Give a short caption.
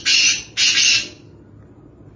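Caged black francolin (kala teetar) calling: two calls of four quick notes each.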